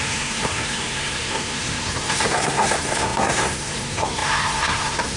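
White wine sizzling hard in a hot metal sauté pan as it deglazes the browned bits from the bottom. From about halfway, metal tongs stir and scrape through the food in the pan, adding irregular clatter over the sizzle.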